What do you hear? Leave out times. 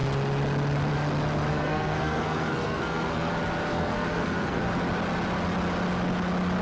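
Car engine and road noise from inside a moving car on a dashcam: a steady engine hum under a loud rushing noise, the hum climbing slowly in pitch as the car gathers speed.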